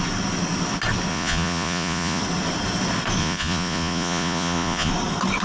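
A cooking utensil stirring chicken and vegetables in a full pan, with irregular sharp clinks and scrapes against the pan every half second to second and a half, over a steady sizzle.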